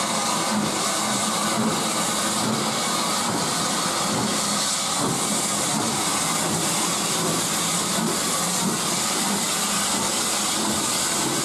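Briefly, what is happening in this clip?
L&YR Aspinall Class 27 0-6-0 steam locomotive standing with steam hissing loudly and steadily.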